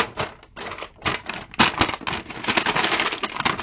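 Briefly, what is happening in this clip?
Cardboard box and plastic packaging of an action figure being handled and opened by hand: a dense run of crackles, snaps and taps.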